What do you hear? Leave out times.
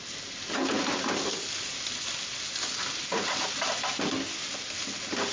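Sliced potatoes and onions sizzling in a frying pan, with repeated clicks and knocks as they are stirred and turned with chopsticks against the pan.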